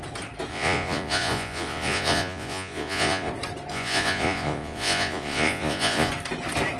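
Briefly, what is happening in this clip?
Factory machinery running with continuous rapid clattering over a steady hum.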